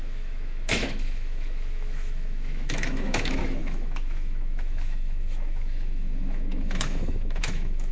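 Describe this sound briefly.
ER2 electric train running, a steady low rumble with several sharp knocks scattered through it.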